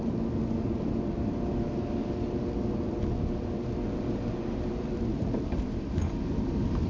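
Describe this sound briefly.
Mazda RX-8's rotary engine running and tyres hissing on a rain-soaked road, heard inside the car's cabin. A steady low rumble of rain and road noise lies under it. The engine note climbs gently a few times as the car picks up speed.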